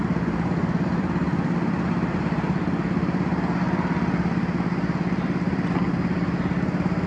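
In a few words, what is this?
motor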